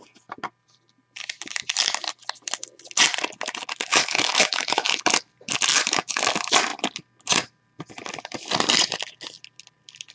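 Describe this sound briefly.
Plastic wrapping and foil trading-card packs being torn, crinkled and handled as a fresh box of football cards is opened. A few light clicks come first.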